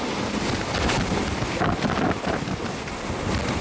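Strong wind buffeting the microphone, a loud low rushing that rises and falls in uneven gusts.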